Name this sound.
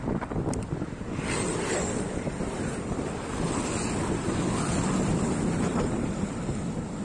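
wind noise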